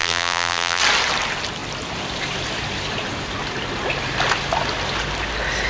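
A person's cannonball jump into a swimming pool: a loud splash in the first second or so, then water sloshing and lapping as the pool settles.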